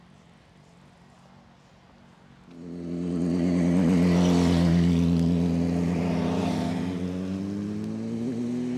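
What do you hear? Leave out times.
A motor vehicle's engine passes close by.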